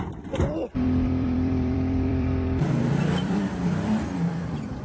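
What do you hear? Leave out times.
A string of short clips of car engines revving hard, pitch rising and falling, joined by abrupt cuts.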